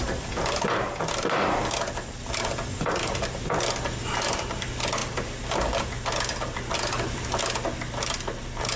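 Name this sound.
ratchet wrench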